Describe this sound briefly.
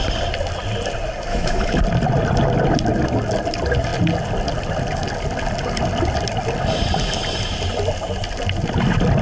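Scuba diver breathing through a regulator underwater: a short hiss with each inhalation.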